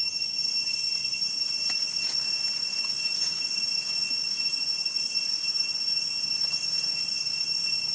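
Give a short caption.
Steady, high-pitched drone of an insect chorus, holding one unbroken pitch with an overtone above it.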